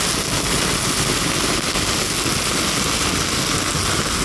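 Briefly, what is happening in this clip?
Caul-fat-wrapped stuffed steak sizzling on a hot grill grate over a wood fire.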